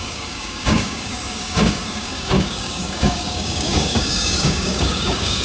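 BR Standard Class 5 steam locomotive No. 73082 starting away under steam: sharp exhaust chuffs about a second apart that quicken to about three a second, the first four the loudest, over a steady hiss of steam.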